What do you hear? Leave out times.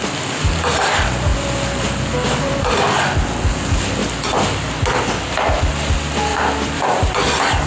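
Steel spoon stirring cooked rice in a pot on the stove, with irregular scrapes and taps of the spoon against the pot over the sizzle of the hot oil and cumin tempering.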